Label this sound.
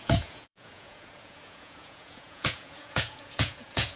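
chopping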